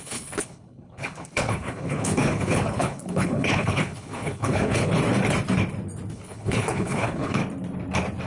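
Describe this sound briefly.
American Tourister Kamiliant hard-shell suitcase rolling on its single 360° spinner wheels across a tiled floor, a continuous rumble in long stretches with a short stop, and a few sharp knocks as it is pushed and turned.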